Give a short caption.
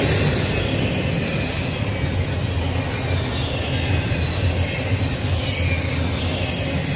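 Double-stack intermodal freight cars rolling past: a steady rumble of steel wheels on rail, with clicking over the rail joints and thin, wavering wheel squeal.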